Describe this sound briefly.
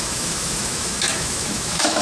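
Beef steaks sizzling on a charcoal grill, a steady hiss broken now and then by sharp clicks and scrapes of metal tongs and the grill's steel parts.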